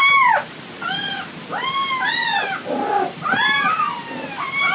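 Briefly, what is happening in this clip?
Several three-week-old colourpoint kittens mewing over and over while being picked up and handled.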